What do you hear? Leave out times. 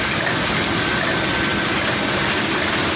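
Heidelberg GTO 52 four-colour sheet-fed offset press running.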